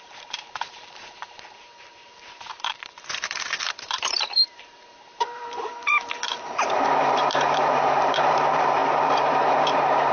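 Small metal clicks and clinks of a rotary leather hole punch and snap or rivet hardware being handled on a workbench. About six and a half seconds in, a steady hum with a hiss starts and keeps going.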